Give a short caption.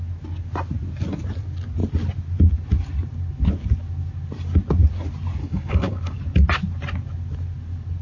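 Kittens scrabbling and bumping about inside a cardboard box: irregular scratches, taps and knocks on the cardboard over a steady low hum.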